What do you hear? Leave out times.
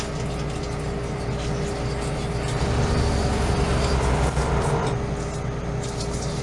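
Water spraying from a dental water-jet tip into a dog's mouth to wash off tartar, over a steady machine hum.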